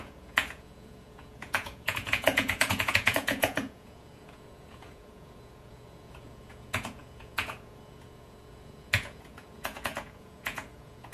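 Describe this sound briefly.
Razer BlackWidow Ultimate mechanical keyboard being typed on.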